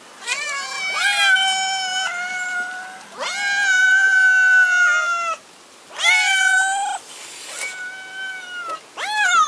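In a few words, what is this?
cat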